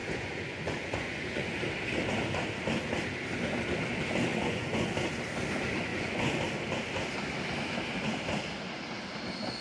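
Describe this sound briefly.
Electric multiple unit train passing close by, its wheels clacking over rail joints with a squeal from the wheels on the curved track.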